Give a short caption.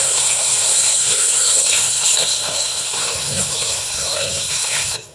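Camote (sweet potato) sticks deep-frying in hot oil.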